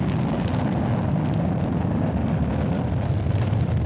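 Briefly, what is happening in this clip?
Steady, loud rumble of a rocket launch: the engines' exhaust at liftoff, heaviest in the low end.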